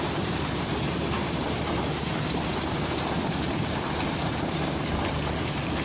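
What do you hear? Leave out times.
River rock and crushed coal sliding and clattering down into an opening in a barge deck, a dense rattle of stones with many small clicks of rock on rock and steel. Under it a diesel engine drones steadily.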